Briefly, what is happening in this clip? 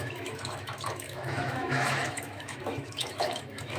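Flour-and-water slurry poured in a thin stream into a steel pot of nihari gravy while a spoon stirs it: continuous liquid splashing and sloshing.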